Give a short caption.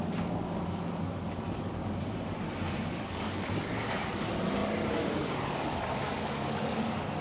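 KONE Transys machine-room-less traction elevator running: a steady hum and rushing noise inside the car as it travels to the floor.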